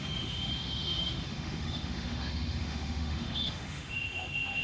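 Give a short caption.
Busy street ambience: steady motor-traffic noise with voices of people around.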